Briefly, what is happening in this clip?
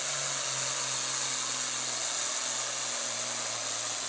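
International farm tractor's diesel engine running flat out under heavy load while pulling a weight-transfer sled.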